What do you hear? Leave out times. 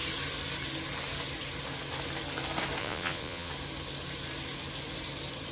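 Seasoned oxtail pieces browning in hot oil in a pot, with a steady sizzle.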